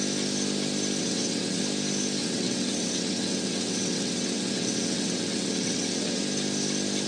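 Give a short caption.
Night bush ambience: insects chirping steadily in fast high-pitched pulses over a steady low hum.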